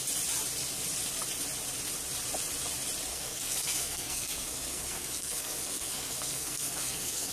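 Potato chips frying in a pan of hot oil: a steady sizzle with faint crackling.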